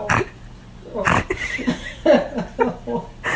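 A woman's voice in short laughs and vocal sounds, broken by several breathy bursts, as a tight compression sock is worked onto a foot.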